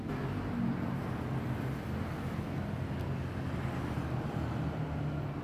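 Steady road-traffic noise: a low engine hum that drifts slightly in pitch under a broad rush.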